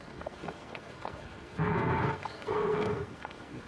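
A pig grunting twice close by, two harsh noisy grunts about halfway through, the second with a steadier pitch.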